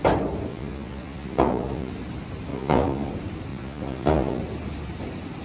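Four sharp knocks, evenly spaced about 1.3 seconds apart, from walking across a steel footbridge, over the steady rush of a river below.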